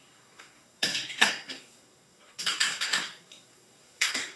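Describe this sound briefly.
Tableware clinking: tea glasses set down on saucers and cutlery knocking on plates, in many short, irregular clinks and knocks, a few with a brief ring.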